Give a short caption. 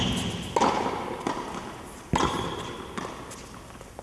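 Tennis balls struck by a racket and bouncing on an indoor hard court: a run of sharp pops, irregularly spaced, each ringing on in the echo of the hall.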